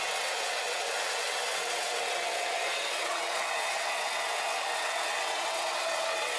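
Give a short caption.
Small electric transfer pump switched on, drawing glycol antifreeze out of a bucket to fill a hydronic boiler. It starts suddenly and runs steadily.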